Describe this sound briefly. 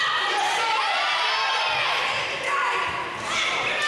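Basketball being dribbled and bouncing on a gym's hardwood floor during live play, with players and spectators calling and shouting throughout, echoing in the large gym.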